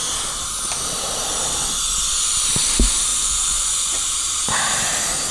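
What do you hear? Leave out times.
Steady hiss of dental suction running, with a few light clicks.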